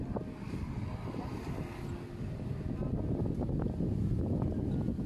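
Wind buffeting the microphone: a steady low rumble that grows louder about halfway through, with faint voices of people in the background.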